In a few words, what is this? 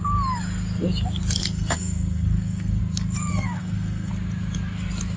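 monkey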